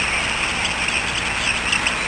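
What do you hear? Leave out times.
Continuous chatter of many short bird chirps over a steady low hum.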